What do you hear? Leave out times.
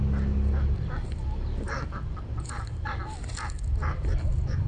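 A flock of domestic ducks quacking, many short calls repeating throughout, over a low rumbling noise.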